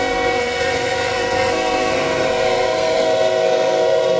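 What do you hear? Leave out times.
Norfolk Southern diesel freight locomotive's multi-chime horn sounding for a grade crossing: two short blasts.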